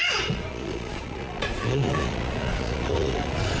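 A metal utensil scraping and clinking against a frying pan as fried zucchini and onions are served, with one sharp click about one and a half seconds in. A brief voice sounds just at the start.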